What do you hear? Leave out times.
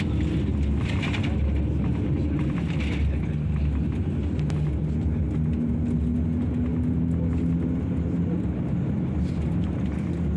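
Low, steady drone of a moving vehicle's engine and road noise, heard from on board.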